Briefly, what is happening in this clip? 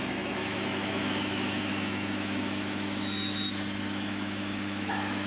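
Large belt-driven machine powered by an electric motor running steadily: a low hum under a higher whine.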